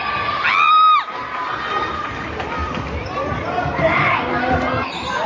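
Indoor basketball game sounds in an echoing sports hall: a ball bouncing and players' voices, with a brief shrill high-pitched call about a second in.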